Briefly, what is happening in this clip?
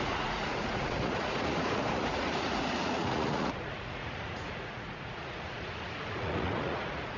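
Small waves breaking and washing up a pebble beach.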